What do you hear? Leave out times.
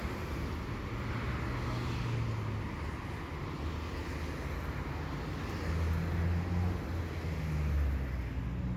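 Lawn sprinklers spraying water with a steady hiss.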